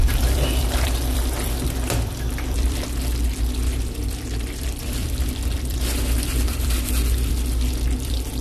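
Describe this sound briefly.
Creamy pasta sauce bubbling in a skillet as tongs toss spaghetti through it.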